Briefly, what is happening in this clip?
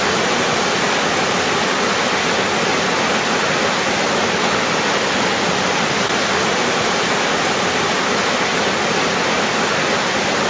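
Water of a small rocky creek rushing and cascading over boulders.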